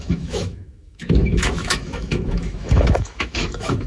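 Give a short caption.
Manual doors of an old ZUD passenger lift being opened and shut by hand: a series of heavy clunks, latch clicks and bangs.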